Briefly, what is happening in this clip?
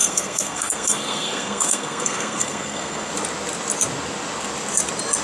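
Wire whisk beating a thin egg-and-milk mixture in a ceramic bowl, its wires clicking lightly against the bowl.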